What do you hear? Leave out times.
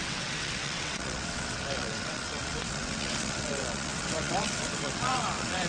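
City buses in traffic on a wet road: a steady low engine hum.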